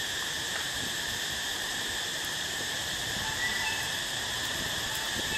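Steady background chorus of insects, a constant high-pitched trilling hum, with a couple of faint brief chirps about four seconds in and near the end.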